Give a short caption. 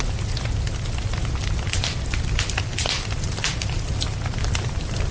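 Firewood burning in a stone hearth stove, crackling with irregular sharp pops over a low steady rumble.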